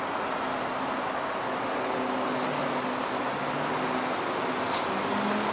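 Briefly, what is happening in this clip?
Steady airport apron noise: a continuous rushing drone from aircraft and ground equipment, with faint hums that slide slowly up and down in pitch.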